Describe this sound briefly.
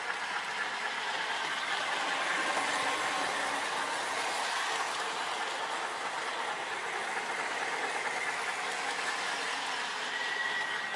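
MTH Rail King Pennsylvania Railroad B-6 0-6-0 switcher running on an O-gauge loop: its Proto-Sound 2.0 speaker plays rapid, even steam chuffing over the whir of the motor and wheels.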